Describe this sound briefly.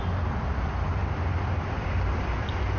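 Steady low rumble of motor-vehicle noise, as from traffic or an idling engine.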